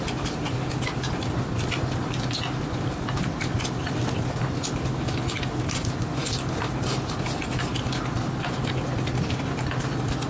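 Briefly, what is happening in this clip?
A person eating, chewing food with soft scattered mouth clicks and smacks, over a faint steady hum.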